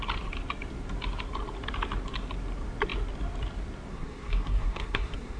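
Typing on a computer keyboard: a run of irregular keystrokes with a short pause partway through.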